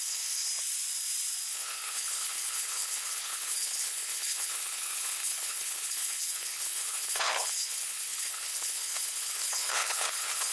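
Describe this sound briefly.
Electric angle grinder with a thin cut-off disc running with a steady high whine and hiss, cutting a small steel rod for an air-rifle barrel stopper.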